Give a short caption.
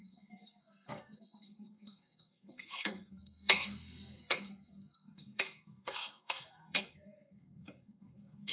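Steel spoon clinking against a stainless-steel bowl of batter.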